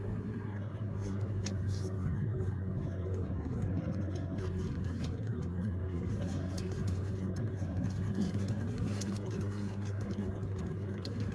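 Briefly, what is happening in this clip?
Car engine running steadily with tyre and road noise, heard from inside the cabin while driving.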